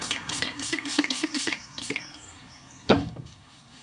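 Handling noises as a small bottle of cleaning product is dabbed onto a cloth: a quick run of small clicks and taps for about two seconds, a few faint high squeaks, then one loud thump about three seconds in.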